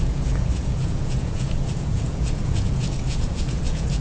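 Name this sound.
scraping tool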